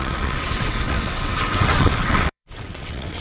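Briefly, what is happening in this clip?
Wind rushing and buffeting over the microphone of a camera on a moving bicycle, with the steady rumble of riding over concrete.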